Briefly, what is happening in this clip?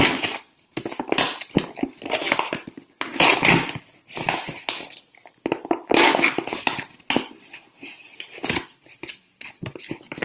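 A pencil point poking through a thin paper journal page: irregular bursts of paper tearing and crinkling, with a few sharper pops as the point breaks through.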